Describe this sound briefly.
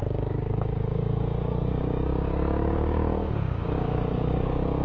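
Motorcycle engine running under way, its pitch climbing steadily as it pulls.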